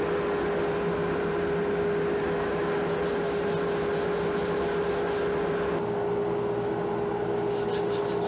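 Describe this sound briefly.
Hand sanding with sandpaper on wood, rubbing in repeated strokes, over the steady hum of a dust extractor drawing air through the downdraft sanding box.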